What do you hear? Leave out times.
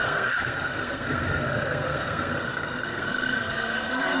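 Dirt bike engine revving up and down under hard riding.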